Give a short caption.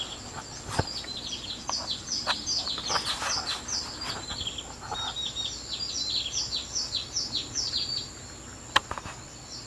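Songbird chirping.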